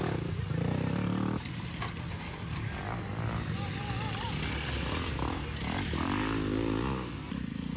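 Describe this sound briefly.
Off-road motorcycle engines revving up and down in repeated bursts as the bikes crawl and climb over a rocky obstacle section, with people's voices mixed in.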